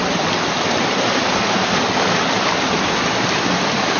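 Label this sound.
creek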